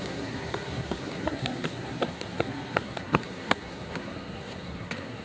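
A quick scatter of sharp taps, about a dozen in the first few seconds and then thinning out, from someone moving on pavement with a phone. They sit over a steady hiss of outdoor background noise.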